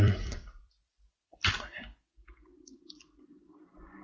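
A man's voice trails off, then a short sharp click about a second and a half later, followed by a few faint ticks.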